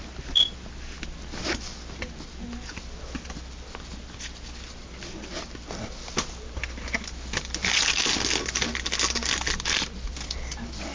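Yu-Gi-Oh! trading cards being handled and flicked through, with the crinkling of a foil booster-pack wrapper; the crinkling is loudest from about seven and a half to nine and a half seconds in.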